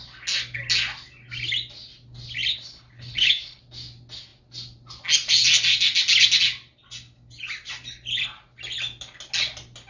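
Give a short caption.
Pet budgerigars (parakeets) chirping and warbling in quick chattering phrases, with several louder bursts of chatter. A faint steady low hum runs underneath.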